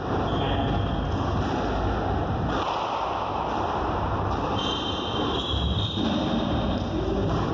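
Squash rally: the ball is struck by rackets and knocks off the court walls, giving short thuds over a steady background noise with voices.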